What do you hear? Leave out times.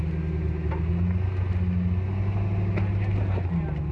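Lifted Jeep Grand Cherokee WJ on 42-inch tyres crawling a steep rock climb: the engine revs up and down in repeated surges.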